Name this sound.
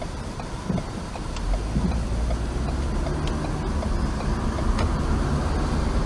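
turn signal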